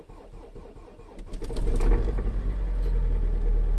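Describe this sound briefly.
Renault Grand Scenic 3's 1.9 dCi diesel engine being started from cold in about −19 °C frost, heard from inside the cabin.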